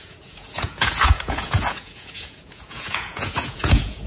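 A deck of oracle cards being shuffled by hand: quiet, irregular soft slaps and rustles of the cards against each other.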